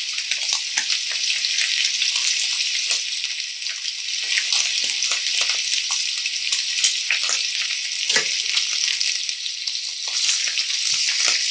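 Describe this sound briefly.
Beef short ribs searing in hot fat in a stainless steel pan: steady sizzling with crackling pops.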